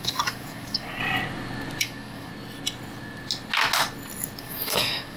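3M VHB double-sided tape being pulled off its roll and pressed along a rubber edge seal: a few small clicks and crackles, then two short sticky rips, the loudest a little under three and a half seconds in and another about four and a half seconds in.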